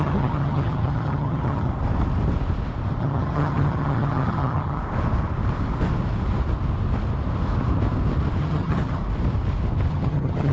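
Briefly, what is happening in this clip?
Steady road noise of a car driving at speed on a paved highway: tyre rumble and wind, heard from inside the car.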